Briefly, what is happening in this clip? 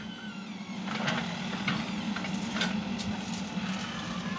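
Mahindra EarthMaster VX backhoe loader's diesel engine running steadily as the backhoe arm digs roadside soil, with a string of sharp knocks and clanks from the bucket and arm at work.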